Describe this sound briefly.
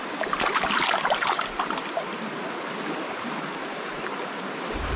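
Small stream running steadily.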